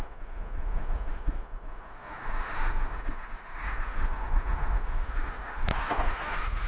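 Wind buffeting the microphone: an uneven, gusting low rumble, with one sharp click about two-thirds of the way through.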